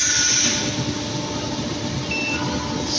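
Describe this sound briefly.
Screw air compressor running: a steady mechanical hum under a loud, constant hiss of air.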